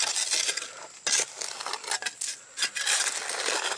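Steel spade scraping and crunching into stony dirt, several gritty scrapes in a row as soil is levered out of a hole.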